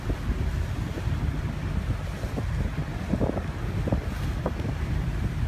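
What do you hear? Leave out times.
Gale-force wind buffeting the microphone on an open ferry deck, a heavy irregular rumble over the rush of rough sea.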